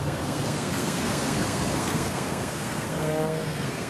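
Steady rushing noise of ocean surf breaking on the beach, with a brief voice about three seconds in.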